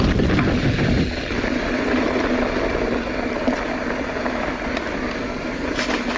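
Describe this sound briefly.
Wind rushing over the microphone on a fast downhill ride.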